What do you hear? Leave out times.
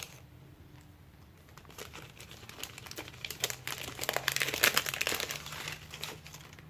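Clear plastic cello packet crinkling as it is opened and handled, with die-cut cardstock pieces rustling as they are pulled out.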